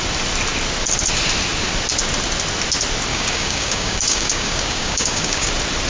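Computer keyboard being typed on: faint keystroke clicks, singly and in small clusters about a second apart.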